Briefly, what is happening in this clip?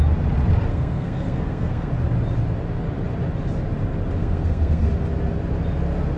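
Optare Versa single-deck bus's engine and drivetrain heard from inside the passenger saloon while driving.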